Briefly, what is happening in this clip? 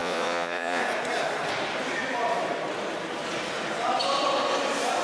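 Echoing sports-hall ambience: indistinct voices from around the hall with occasional dull thuds of bodies on the mats.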